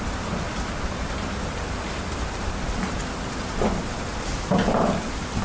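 Steady rain falling, an even hiss throughout, with a couple of dull knocks about two-thirds of the way in, the second one the loudest.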